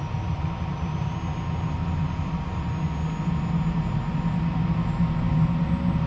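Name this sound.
jet engine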